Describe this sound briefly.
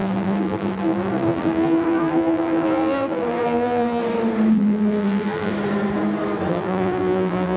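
Several endurance race cars, sports prototypes and GT cars, running at racing speed past the fence. Their engine notes overlap and keep climbing through the gears and sliding down as cars pass or brake and downshift, with no break in the noise.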